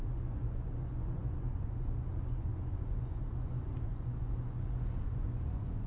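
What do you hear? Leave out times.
Car driving at highway speed, heard from inside the cabin: a steady low drone of tyre, road and engine noise.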